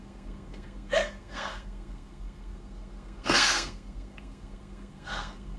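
A woman crying: four short breathy gasps and sobs, the longest and loudest about three seconds in.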